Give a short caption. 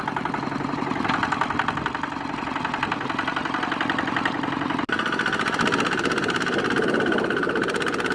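Two-wheel walking tractor's single-cylinder diesel engine chugging steadily under load as it hauls a loaded rice trailer through deep mud.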